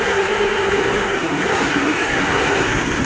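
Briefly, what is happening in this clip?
Brushless motors and 6040 propellers of a 250-class FPV racing quadcopter (SunnySky 2204 2200kV motors), heard from on board, whining steadily with the pitch rising and falling as the throttle changes.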